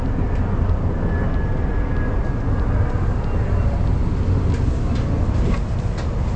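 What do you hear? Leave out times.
Steady low rumble and hum of commercial kitchen machinery, such as exhaust hood fans, with a few faint clicks and knocks.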